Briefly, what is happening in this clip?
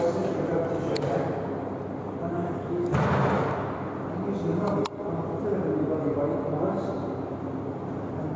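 Indistinct talk.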